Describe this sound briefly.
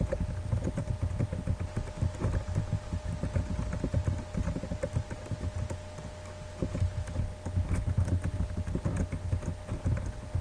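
Typing on a computer keyboard: runs of quick keystrokes with short pauses, over a steady low hum.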